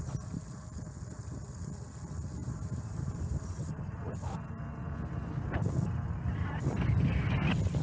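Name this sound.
wind noise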